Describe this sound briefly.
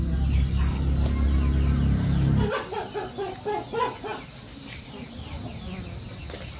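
Chickens clucking.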